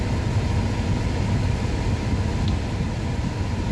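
Steady low rumble of an idling truck engine, heard from inside the cab.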